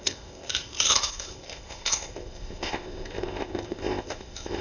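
A bite into a Pringles potato crisp, close to the microphone: a burst of loud crunching about a second in, then crunchy chewing in short, scattered crackles.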